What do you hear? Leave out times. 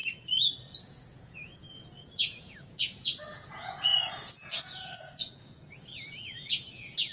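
Oriental magpie-robin singing: a continuous run of varied whistled phrases made of quick rising and falling notes and sharp chirps, with short pauses between phrases.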